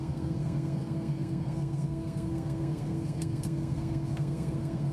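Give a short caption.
Airbus A319 cabin noise while taxiing after landing: a steady low engine drone at idle, with a throbbing hum and a few faint clicks.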